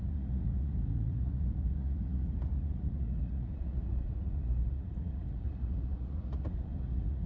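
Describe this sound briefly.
Engine and road noise heard inside the cabin of a moving vehicle: a steady low rumble, with a few faint clicks.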